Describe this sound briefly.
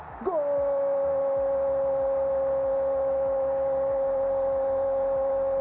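Spanish-language football commentator's goal call, shouted as a goal is scored.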